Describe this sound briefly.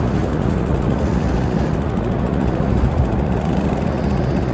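Steady low rumble of riding a bicycle, heard through a chest-mounted camera, with wind on the microphone.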